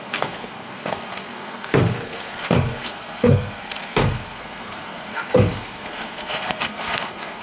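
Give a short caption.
Footsteps on wooden basement stairs: a few softer steps.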